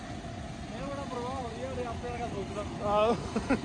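Voices of riders talking over a steady low rumble of wind and road noise.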